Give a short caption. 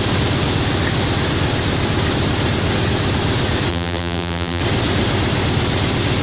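Sand washing plant running: the bucket-wheel sand washer and conveyor belt machinery make a loud, steady mechanical din with a continuous low hum and a rush of washing water.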